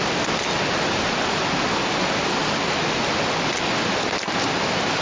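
Steady rush of stream water, with a few sharp taps in two short clusters as a brown dipper batters a caddisfly larva in its stone case against the rock.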